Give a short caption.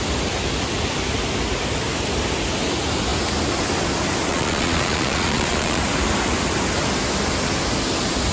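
Steady rush of water from a waterfall, with no distinct events, growing gradually louder.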